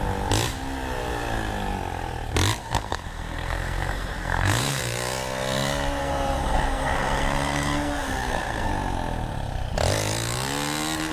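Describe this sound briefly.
Motorcycle engine with a gutted (de-baffled) muffler, heard from the rider's seat, revving up and easing off several times as the bike accelerates and slows. Wind rushes over the microphone underneath.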